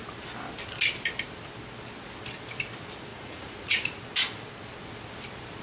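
Clothes hangers clicking against a wire closet rod as garments are pushed along it: a few short, sharp clicks, loudest about a second in and again around four seconds in.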